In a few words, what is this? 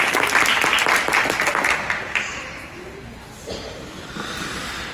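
applause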